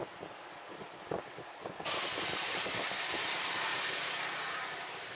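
Street traffic noise: a steady rushing of car engine and road noise that starts abruptly about two seconds in and slowly eases toward the end, after a few short faint sounds.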